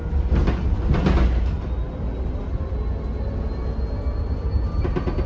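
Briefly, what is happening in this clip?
Interior of a moving city bus: steady low engine and road rumble.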